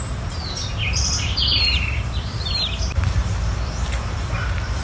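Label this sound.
bird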